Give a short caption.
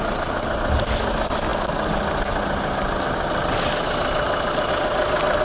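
Vauxhall Cascada 2.0 CDTi diesel engine idling steadily.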